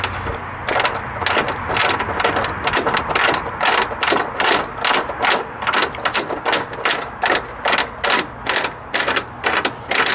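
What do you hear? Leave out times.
Mounting hardware of a kayak rod-holder T-bar being tightened down.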